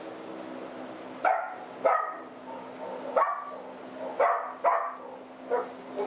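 A dog barking in a run of short, sharp barks starting about a second in, about five loud ones and two softer near the end, over a steady low hum.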